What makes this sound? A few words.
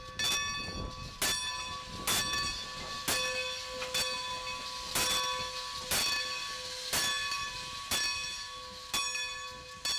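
locomotive bell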